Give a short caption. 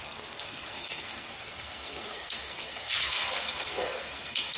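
Hot oil sizzling and crackling as battered ridge gourd fritters (janhi pakudi) deep-fry in a metal kadai. It starts suddenly as the first fritter goes in.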